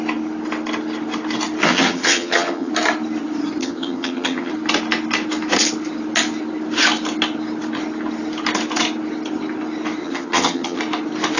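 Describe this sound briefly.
Scattered light clicks and knocks of screws being taken out of a metal inverter case and dropped one by one into a small glass dish.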